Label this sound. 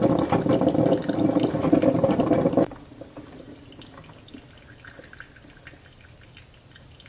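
coffee maker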